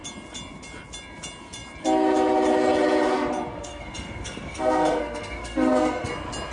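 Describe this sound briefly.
Air horn of an approaching CSX freight locomotive sounding long, long, short, short, long, the pattern of a grade-crossing warning.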